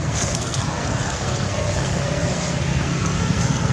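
Steady low rumble with an even hiss over it, with no calls or other distinct events standing out.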